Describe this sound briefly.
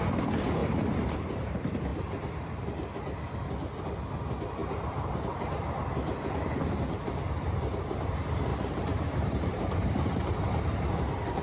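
A level-crossing warning buzzer beeps repeatedly.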